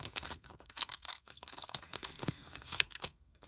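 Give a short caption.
Foil wrapper of a Panini Prizm trading-card pack being torn open and crinkled.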